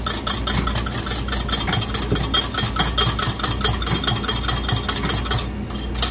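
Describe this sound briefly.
Small wire whisk beating against a bowl in a fast, steady rhythm, stirring Jell-O powder until it dissolves.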